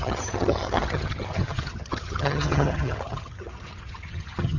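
Hooked kokanee salmon splashing at the surface beside a small boat as it is netted: irregular splashes and knocks, with a few low thumps.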